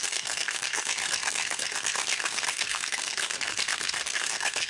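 Ice rattling in a cocktail shaker shaken hard and fast to chill and mix the drink, stopping abruptly at the very end.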